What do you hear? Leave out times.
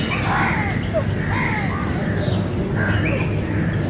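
Birds chirping and calling here and there over a steady low background rumble.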